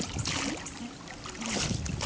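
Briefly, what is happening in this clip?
Kayak paddle blades dipping and splashing in the water as a double-bladed paddle is stroked.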